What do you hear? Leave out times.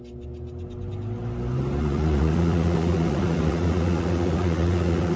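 1987 Dayton 4C510A 20-inch box fan, built by Lakewood, switched on.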